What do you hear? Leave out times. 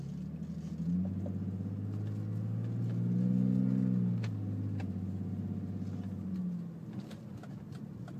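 BMW E39 520i's M54 straight-six running through straight-pipe exhaust with resonators, a steady low drone while cruising.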